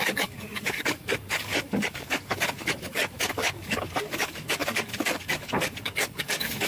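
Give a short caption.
Bricklaying by hand: bricks being set onto a mortar bed.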